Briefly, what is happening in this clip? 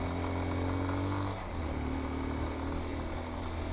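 BSR Raven 250's 229cc air-cooled OHV engine running under way.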